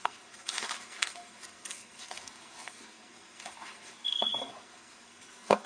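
Paper wrapping and tissue paper rustling in short bursts as a ribbon-tied paper package is handled and lifted out of a cardboard box. There is a brief high squeak about four seconds in, and a sharp knock near the end.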